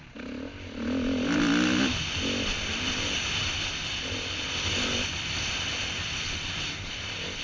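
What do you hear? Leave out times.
Enduro dirt bike engine being ridden hard on a rough dirt track. The revs rise and fall as the throttle is opened and chopped, with many short cut-backs.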